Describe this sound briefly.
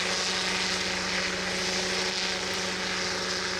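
Radio-controlled crop-spraying helicopter's engine and rotor running with a steady drone.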